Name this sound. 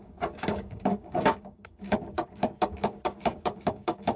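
ratchet wrench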